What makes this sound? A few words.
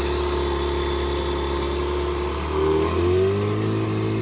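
outboard motor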